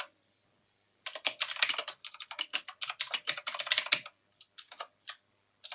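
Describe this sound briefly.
Typing on a computer keyboard: a short burst of keystrokes, a pause, a long run of rapid typing.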